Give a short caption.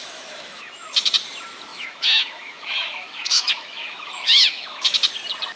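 Burmese shrike calling.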